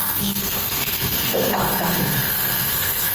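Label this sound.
faucet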